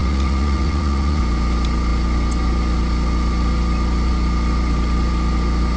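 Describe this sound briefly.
Steady mechanical drone of a running motor: an even low hum with a couple of thin, steady whining tones above it, unchanging throughout.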